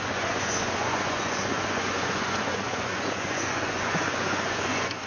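Shallow river water rushing steadily over rocks, with water splashing around elephants being bathed.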